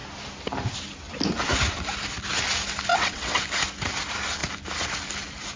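Paper towel rustling and crumpling as a brass lock faceplate is rubbed dry, with irregular small clicks and knocks of handling and a louder knock about one and a half seconds in.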